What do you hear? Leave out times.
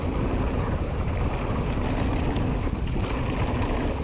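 Wind rushing over the camera microphone and tyres rumbling over a dirt trail as a Chromag Taival hardtail mountain bike is ridden at speed, with a few brief knocks from bumps.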